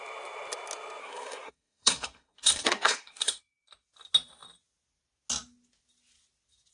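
A steady rushing noise stops abruptly about one and a half seconds in. Then comes a cluster of sharp metallic clinks and knocks over about three seconds, ending in a duller knock, as the piston is worked off a Vespa Rally 200 two-stroke engine on the bench.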